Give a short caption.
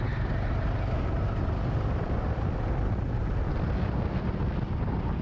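Racing car engines running on a circuit, their pitch gliding up and down as cars pass, over a loud, steady low rumble.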